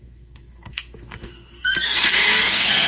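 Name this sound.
power drill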